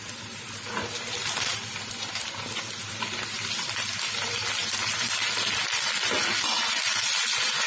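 Cut sem fali (flat beans) sizzling as they go into hot mustard oil with fried onions in a kadhai, then stirred with a wooden spatula. The sizzle grows louder toward the end, with a few sharp clicks.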